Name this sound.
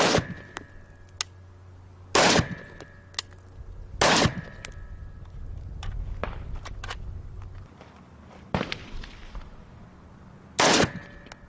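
rifle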